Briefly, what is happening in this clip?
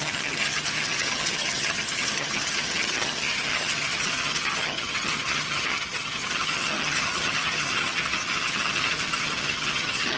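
A fishing boat's engine running steadily under a constant rush of water and splashing, with no break throughout.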